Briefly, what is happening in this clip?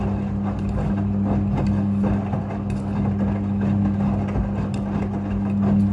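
Front-loading washing machine turning its drum during a rinse.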